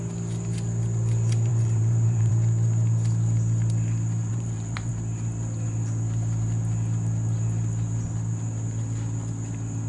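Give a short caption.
Rabbit nibbling peach slices from a hand, heard only as a few faint sharp clicks under a steady low hum and a constant high insect drone.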